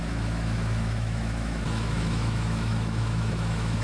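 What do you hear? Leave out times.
Boat engine running steadily under way, loud and close.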